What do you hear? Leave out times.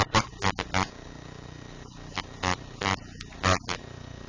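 Irregular bursts of loud, buzzy static crackle.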